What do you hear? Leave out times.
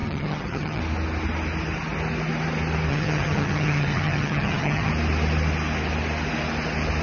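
Stream water rushing steadily over a small weir, with a low steady hum underneath.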